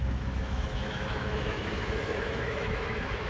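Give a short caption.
Large-scale garden model train, a diesel locomotive hauling hopper cars, rolling past on its track.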